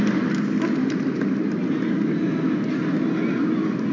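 Applause from a large audience in an arena, a steady crackle of many hands clapping.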